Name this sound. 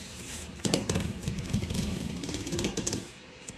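box cutter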